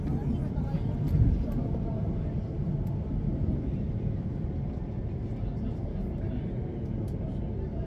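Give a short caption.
Onboard a Class 455 third-rail electric multiple unit under way, a steady low rumble of wheels on rail and running gear.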